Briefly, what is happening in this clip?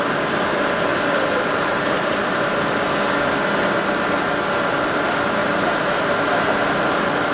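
Steady machine hum with several fixed tones over a constant wash of noise, typical of a water slide's pump and the water running down the slides.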